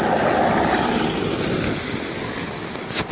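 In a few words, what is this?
wind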